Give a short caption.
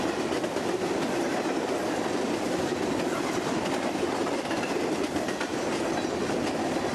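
Empty coal hopper cars of a freight train passing close by at about 48 mph: a steady rumble and rattle of wheels and car bodies, with a run of clicks over the rail joints.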